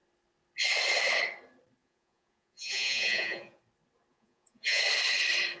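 A woman's forceful exhalations, three of them about two seconds apart, one with each pull of a single-arm resistance-band row; the first is the loudest.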